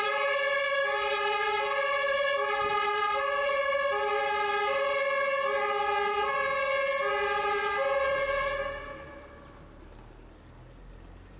Berlin: Vermessungspunkt Maybachufer / Bürknerstraße - Klangvermessung Kreuzkölln ::: 03.02.2012 ::: 10:30